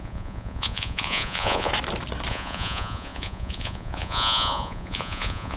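Paper rustling and crinkling as a picture book's page is turned and handled, in a cluster of small crackles about one to two and a half seconds in. A brief soft hiss follows about four and a half seconds in.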